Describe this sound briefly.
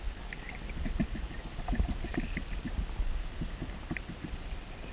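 Muffled underwater noise picked up through an action camera's waterproof housing.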